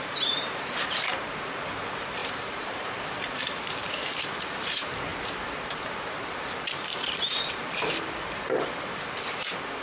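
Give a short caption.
Small knife clicking and scraping on an onion as its dry papery skin is peeled away: scattered short clicks and rustles, a few sharper ones. Birds chirp faintly now and then.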